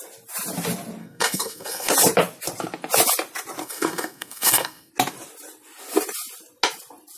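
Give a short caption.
A spoon scraping and clattering against an aluminium frying pan as crab pieces are stirred, in irregular strokes with short pauses.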